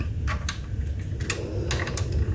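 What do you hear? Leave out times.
Small irregular clicks and ticks of steel rifle parts being handled: the lower tang, trigger and hammer assembly of a Winchester 1886 lever-action being worked with the fingers while string is wound around its spring.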